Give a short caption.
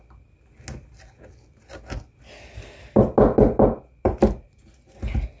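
A small digging tool chipping and scraping at a crumbly plaster dig-kit block: scattered taps and scrapes.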